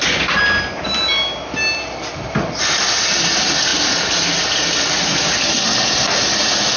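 A few faint short high tones, then about two and a half seconds in water starts rushing into a washing machine as it begins its fill, a steady hiss that keeps going.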